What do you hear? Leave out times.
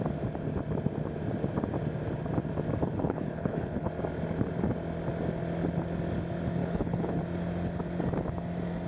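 Motorcycle engine running at a steady cruise, a constant low drone under wind buffeting the microphone and tyre and road rumble.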